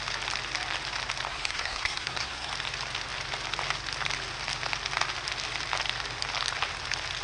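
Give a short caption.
Large building fire burning steadily, a continuous hiss of flame with many small crackles and pops scattered throughout.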